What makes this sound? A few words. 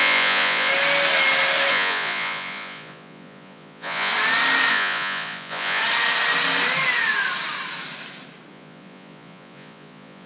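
electric motor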